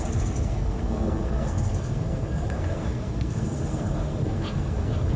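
Horse cantering on an arena's sand footing: muffled, uneven hoofbeats, with a heavier thud near the end as it takes off for a jump. Short, high chirping trills come three times in the background.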